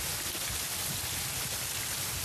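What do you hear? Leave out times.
Heavy rain pouring steadily onto a waterlogged lawn and standing puddles, a dense, even hiss of falling drops.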